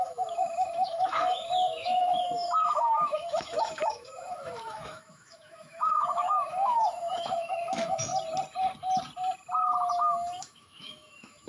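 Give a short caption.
Caged zebra dove cooing.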